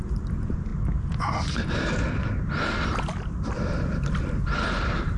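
A person breathing hard: five breaths of about half a second each, in a steady rhythm less than a second apart, over a steady low rumble.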